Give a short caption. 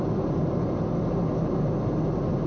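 Steady jet-engine and airflow noise inside the cabin of a Boeing 777-200 in flight, an even low roar with no changes.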